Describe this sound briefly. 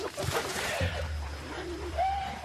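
Mountain gorillas calling.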